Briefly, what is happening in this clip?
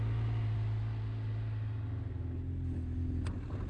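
ATV engine running steadily as the quad rides along.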